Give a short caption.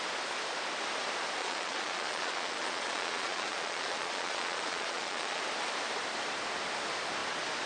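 Clear Creek's whitewater rapids rushing steadily over boulders, a constant even roar of water.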